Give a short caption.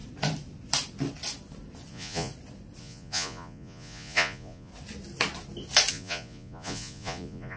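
Chopsticks tossing a leafy salad in a stainless steel bowl: irregular clicks and taps of the sticks against the metal bowl, with the rustle of the greens.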